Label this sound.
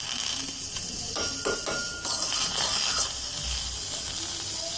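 spoon and pot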